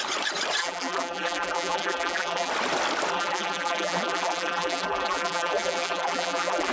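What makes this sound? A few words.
stream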